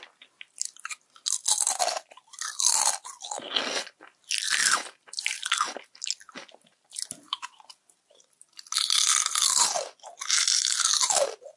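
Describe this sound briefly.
Crispy yam chips being bitten and chewed close to the microphone.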